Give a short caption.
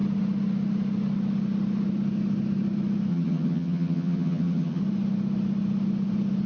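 Single-engine floatplane's piston engine and propeller, heard from inside the cabin.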